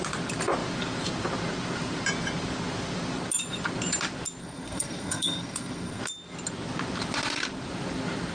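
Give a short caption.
Small steel parts clinking against a steel brake rotor as they are handled and set into its bolt holes.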